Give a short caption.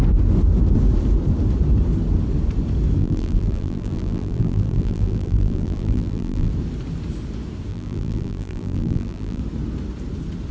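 Thunder rolling through a rainstorm.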